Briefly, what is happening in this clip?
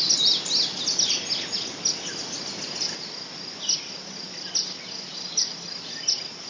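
A steady, even, high-pitched trilling chorus of night insects.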